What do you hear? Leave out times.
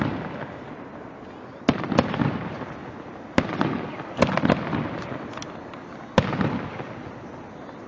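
Fireworks display.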